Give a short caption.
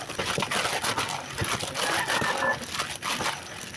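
Plastic-gloved hand kneading and squeezing grated frozen tea ice-cream mixture in a plastic basin: continuous crinkling of the glove and squishing of the icy slush as it is worked smooth.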